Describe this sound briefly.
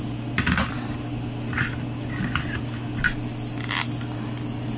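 Small hard plastic toy pieces clicking and tapping as they are handled and snapped together, the parts of a pink toy dentist chair set with its lamp arm and stool, over a steady low hum.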